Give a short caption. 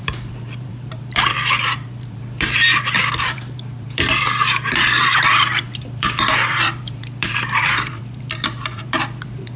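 Metal spoon stirring yogurt into warm milk in a stainless steel saucepan, mixing in the starter culture: bouts of scraping swishes against the pan, broken by sharp clinks of spoon on steel.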